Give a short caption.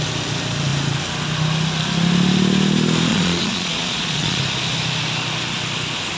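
Mountain-road traffic.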